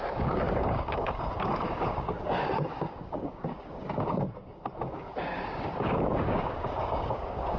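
Wind buffeting the action-camera microphone and choppy water slapping against a fishing jetski's hull, with scattered short knocks and splashes, the loudest about two and a half and about four seconds in.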